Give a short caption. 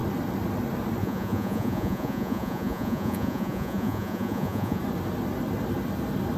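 Steady low drone with a hiss from running machinery, unchanging in level throughout.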